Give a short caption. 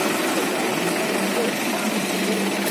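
Diesel tractor engines running steadily at low revs, with background voices.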